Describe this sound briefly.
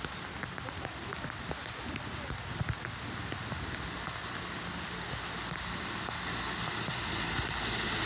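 Water pattering and dripping.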